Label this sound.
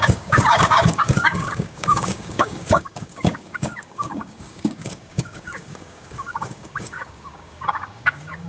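wild turkey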